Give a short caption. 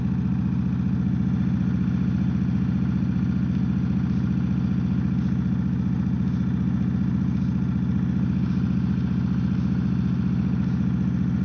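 Motorcycle engine running steadily while riding at low speed.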